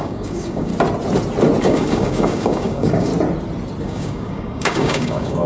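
Scattered knocks and clatter from handling metal fish trays and a weighing scale at a fish counter, with a sharper knock near the end, over a low background murmur.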